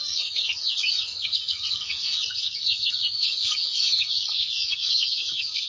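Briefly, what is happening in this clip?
A large flock of young country chickens peeping all together: a dense, continuous mass of high, short falling chirps.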